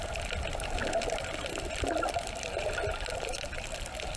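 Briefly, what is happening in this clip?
Water heard underwater: a steady muffled sloshing and gurgling, with many scattered sharp clicks.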